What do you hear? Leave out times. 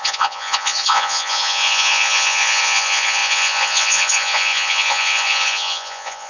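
Washing steel dishes by hand at a kitchen sink: clinks of metal plates and pots.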